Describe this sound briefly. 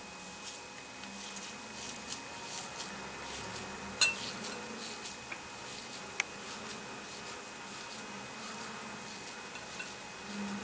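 Hands scooping and pressing a crumbly sesame-and-khoya laddoo mixture in a glass bowl, a faint soft rustling. Three short sharp clicks against the glass bowl.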